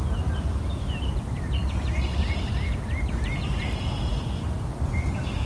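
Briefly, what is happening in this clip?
Songbirds singing in the trees: scattered short chirps and quick rising notes.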